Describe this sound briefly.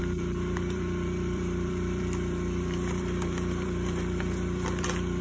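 A steady low mechanical hum, with a few faint crinkles and ticks of butcher paper being unwrapped from a roast on a metal sheet pan.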